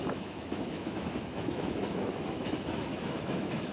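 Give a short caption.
Puffing Billy narrow-gauge steam train running along the track, heard from aboard an open-sided carriage: a steady rumble of wheels on rails with scattered clicks.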